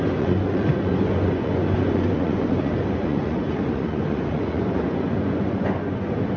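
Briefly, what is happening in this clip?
A steady, loud rumbling din with a low, even hum running under it, and voices faintly in the background.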